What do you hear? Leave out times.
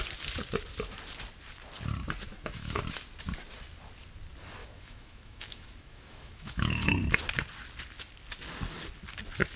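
Wild boars rooting and moving through dry leaf litter close by, with rustling and crackling and a few low grunts.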